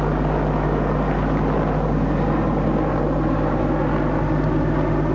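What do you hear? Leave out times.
Helicopter in flight: the steady, continuous noise of its engines and rotor, with a constant low hum underneath.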